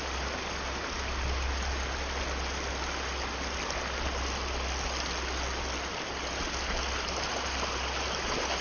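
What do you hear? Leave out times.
Shallow creek water rushing steadily over rocks in a riffle, heard close up.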